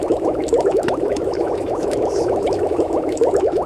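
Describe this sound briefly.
Steady, dense bubbling sound like water at a boil, even in level and without pauses, made of many tiny rising and falling blips packed into a middle band.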